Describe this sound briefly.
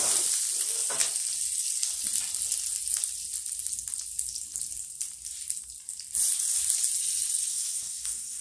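Butter sizzling in a hot steel wok.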